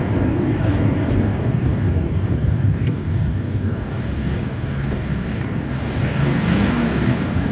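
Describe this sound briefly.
Mercedes-Benz car driving slowly through town streets, heard from inside.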